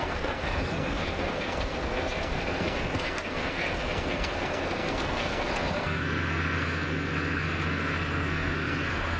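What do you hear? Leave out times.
Ropa Maus sugar beet cleaner-loader working: its heavy diesel engine runs steadily under the rattle of beets going through the pickup and conveyors.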